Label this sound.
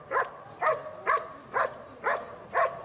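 dog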